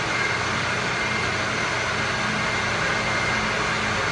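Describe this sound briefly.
Steady mechanical hum and hiss of room background noise, like ventilation.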